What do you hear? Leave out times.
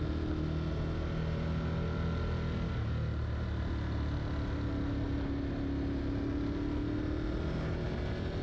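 Ducati Monster 821's L-twin engine with an Akrapovič exhaust running under way.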